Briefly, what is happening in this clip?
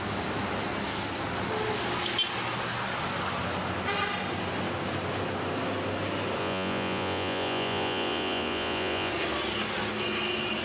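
Diesel engines of heavy trucks, among them a MAN TGS tractor unit, running loudly as the trucks pass close by one after another on a mountain road.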